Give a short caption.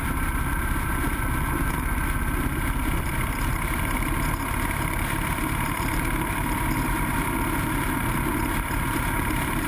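Motorcycle engine running at road speed with steady wind rush over the bike-mounted microphone.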